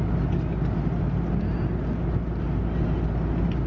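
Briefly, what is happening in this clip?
Steady airliner cabin noise in flight.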